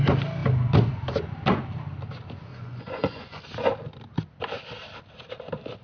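Hands working car interior trim and floor carpet: three sharp clicks of plastic fittings in the first two seconds over a low hum that fades, then soft rustling of carpet and small knocks.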